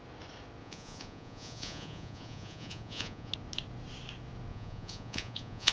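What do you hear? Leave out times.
Origami paper being folded and creased by hand: faint rustling with scattered short crackles as the folds are pressed.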